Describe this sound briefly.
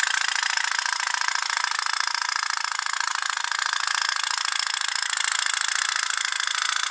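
Toy pop-pop (putt-putt) tug boat's flame-heated steam engine running, popping rapidly and steadily in a continuous high putter.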